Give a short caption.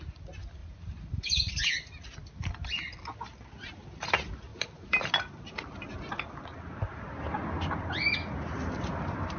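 Scattered short, high bird chirps from poultry and small aviary birds.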